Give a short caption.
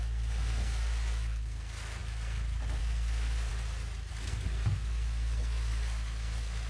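Storm rain and wind beating on a small boat's pilothouse: a loud rushing that swells and eases, over a constant low hum.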